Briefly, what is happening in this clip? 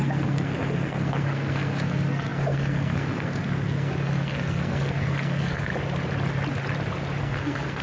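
Water lapping and trickling against the hull of a bass boat over a steady low hum, with a few faint scattered clicks.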